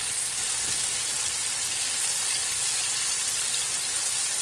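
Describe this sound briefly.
Battered squirrel pieces frying in a skillet of hot grease, with a steady, even sizzle.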